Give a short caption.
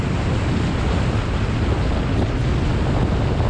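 Wind rushing over an outside-mounted microphone on a Ford pickup driving at road speed, with tyre and engine noise underneath.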